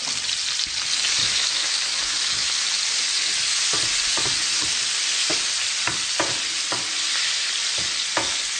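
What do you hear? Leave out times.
Salt and pepper grinders twisted over a bowl of raw prawns in two runs of quick, evenly spaced grinding crunches, with a couple of knocks.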